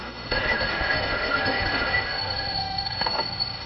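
Office desk telephone bell ringing once, one long steady ring that starts about half a second in and stops shortly before the end, with a couple of clicks near the end.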